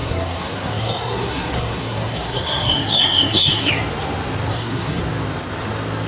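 Outdoor insect chirping steadily, about two high pulses a second, while a bird calls: a short run of three or four stepped notes around the middle and two quick high down-slurred chirps, about a second in and near the end. A faint low steady hum lies underneath.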